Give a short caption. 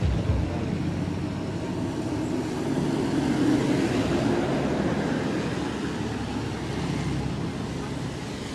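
Road traffic on a rain-wet road.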